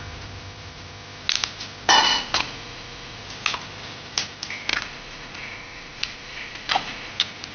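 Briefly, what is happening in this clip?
Fresh turmeric rhizomes being snapped off a freshly dug root clump by hand: sharp, irregular snaps and clicks.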